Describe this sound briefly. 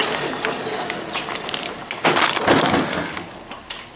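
Irregular rustling and clicking from a hand-held camera being carried while its holder walks, with soft footsteps on carpet.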